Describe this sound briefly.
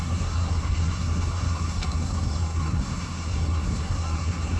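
A steady low rumble that swells and eases a little, with a faint thin hum above it.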